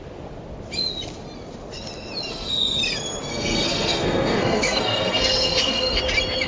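Birds calling: many quick chirps and whistles from about a second in, over a low rushing noise that grows louder, with a faint steady hum in the second half.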